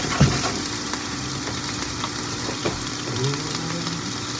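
Sliced mushrooms sizzling steadily in hot oil in a frying pan as they sauté, with a couple of faint clicks.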